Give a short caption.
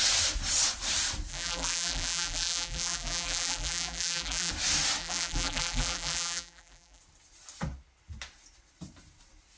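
Hand sanding along the edge of a painted wooden board with a folded sheet of sandpaper, in quick back-and-forth strokes: the final sanding of a furniture refinish.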